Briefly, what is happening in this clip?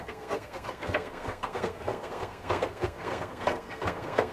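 Hoover H-Wash 300 Plus front-loading washing machine with an inverter motor, tumbling a wet load: clothes flop and slosh in the turning drum over a steady low motor hum, with frequent irregular soft thuds.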